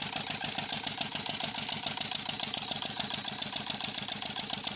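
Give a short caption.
Ruston Hornsby-type 'Peter' stationary diesel engine running with a fast, even chugging beat.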